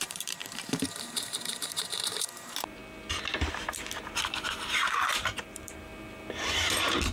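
Rapid clicking of a screwdriver working a screw out of an amplifier chassis. Then come scraping and rubbing as the Class D amplifier circuit board is pulled free of its metal heatsink chassis and handled on the bench, with two louder scrapes in the second half.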